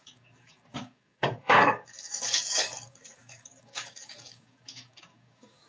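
A stack of trading cards being handled and flipped through by hand: a few sharp taps, the loudest just under one and a half seconds in, followed by about a second of light sliding and rustling, then a couple of soft ticks.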